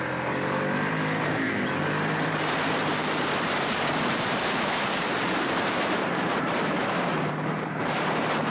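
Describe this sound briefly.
Off-road dirt bike engine running hard, its pitch shifting up and down a few times as the throttle and gears change.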